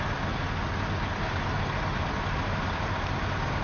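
Semi-truck diesel engine idling: a steady low rumble.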